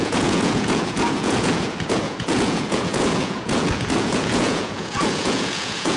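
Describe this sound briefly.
Fireworks display.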